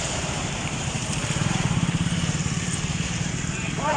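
A small engine running with a low, fast-pulsing rumble that swells around two seconds in and then eases.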